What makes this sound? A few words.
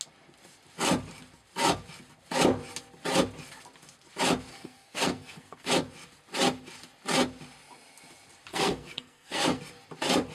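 knife on wood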